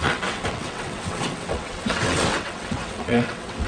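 Soft murmur of voices and rustling of hands and clothing in a small room, with a brief faint voice about three seconds in.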